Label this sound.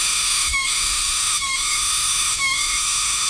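pulsing sound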